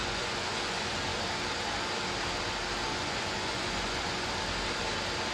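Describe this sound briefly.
Miniature Stirling engine running at a constant speed: a steady mechanical whir with a constant hum.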